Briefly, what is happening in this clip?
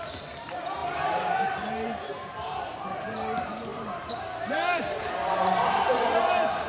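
Basketball game sounds: a ball bouncing on the court amid a crowd's mixed voices.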